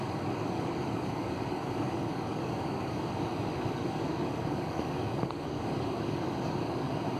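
Steady low rumble and hiss of running machinery, heard from inside a closed vehicle cabin, with one faint click about two-thirds of the way through.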